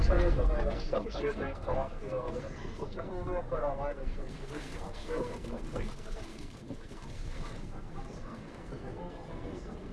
electric tram, kamakura, japan - ride